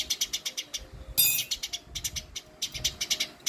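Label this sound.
sparrow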